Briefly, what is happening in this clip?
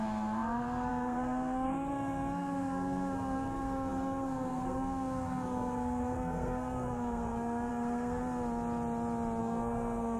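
Sport motorcycle engine held at steady high revs through a long wheelie, its pitch wavering slightly as the throttle is worked.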